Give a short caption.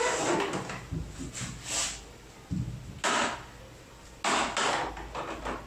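Handling noise from a printer's power cord and plug being worked against the printer's plastic casing: a string of sharp plastic knocks and clicks with rustling between them.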